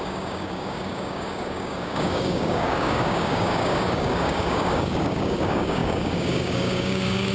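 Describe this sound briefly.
Quadcopter's electric motors and propellers humming steadily as heard from on board.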